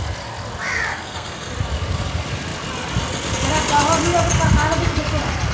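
Indistinct voices talking in the background, not close to the microphone, over a low uneven rumble.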